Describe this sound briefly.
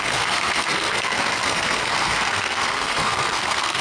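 A steady, even rushing hiss, with a few faint ticks scattered through it.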